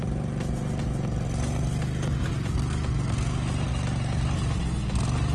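Riding lawn tractor's engine running steadily under load as it drives up a pile of gravel road base, with gravel clattering under the tyres.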